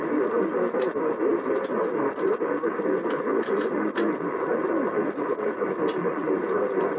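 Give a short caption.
AM radio reception: a steady wash of static hiss.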